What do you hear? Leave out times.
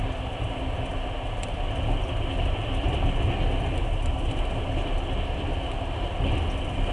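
Passenger train running on the line, a steady rumble and rushing noise of wheels and carriage heard from inside the car through the window glass.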